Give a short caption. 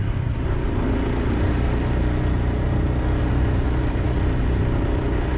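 Honda Super Cub C125's single-cylinder 125 cc four-stroke engine and exhaust while riding.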